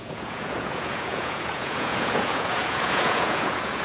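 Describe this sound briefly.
Gentle surf washing onto a sandy beach.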